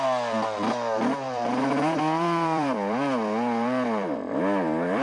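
Yamaha dirt bike engine revving loudly, its pitch rising and falling again and again as the throttle is opened and closed, with a deep dip about four and a half seconds in.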